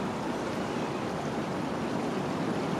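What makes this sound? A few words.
wind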